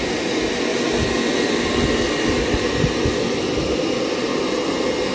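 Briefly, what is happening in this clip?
Hair dryer blowing steadily with a constant whirring hum.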